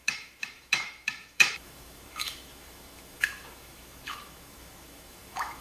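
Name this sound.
spatula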